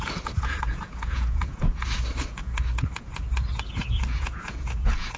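Hand pump on a gear lube bottle being worked, pushing fresh gear lube into the outboard's lower unit: faint, rapid clicking with a few louder knocks.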